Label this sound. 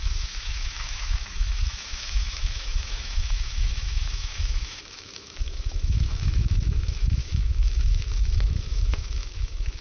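frying food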